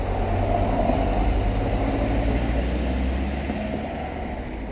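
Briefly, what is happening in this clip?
A small car drives past.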